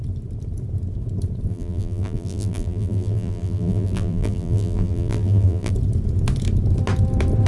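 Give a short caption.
Wood fire crackling in a fireplace: scattered pops and snaps over a low rumble, fading in from silence and growing gradually louder.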